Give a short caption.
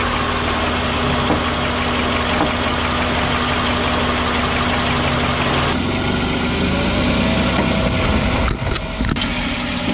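Road and engine noise of a 2004 Honda Pilot being driven, heard from under the car.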